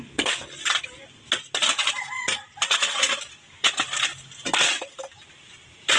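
Steel shovel scraping and crunching into gravelly, stony soil in repeated strokes at irregular intervals.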